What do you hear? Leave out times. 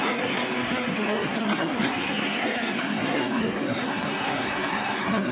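Steady, loud mechanical running noise of heavy workshop machinery, a continuous rumbling clatter with scattered light clicks.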